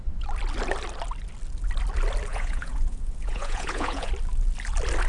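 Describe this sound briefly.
Feet wading through shallow seawater.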